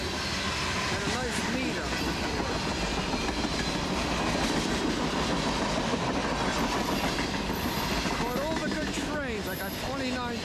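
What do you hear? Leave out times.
Freight train tank cars rolling past close by: a steady, loud rumble of steel wheels on the rails.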